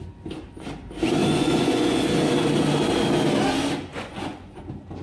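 Power drill running in one steady burst of about three seconds, starting a little over a second in and stopping about four seconds in, worked on the sheet-metal housing of an exhaust fan.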